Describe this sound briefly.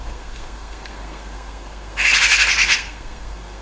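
Eurasian magpie chattering: four bouts of rapid, harsh rattling calls.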